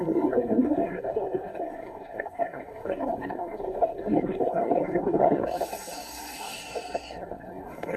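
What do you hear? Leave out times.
Muffled underwater sound of a scuba diver breathing through a regulator.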